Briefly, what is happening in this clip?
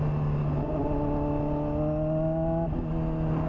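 Honda CBR600RR inline-four running through a Hotbodies Stinger slip-on exhaust while the bike is ridden.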